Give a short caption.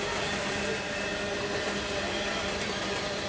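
Intermodal freight train rolling steadily past, flatcars loaded with piggyback trailers and containers: a continuous rumble of steel wheels on rail with a faint steady whine over it.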